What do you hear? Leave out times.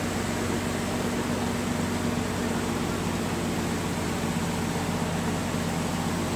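Fishing boat's engine running with a steady low hum under a constant wash of wind and water noise.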